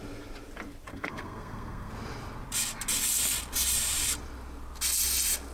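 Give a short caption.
Pliers clicking and scraping against the steel parts of a VW Beetle rear drum brake as the brake shoe return springs are hooked in.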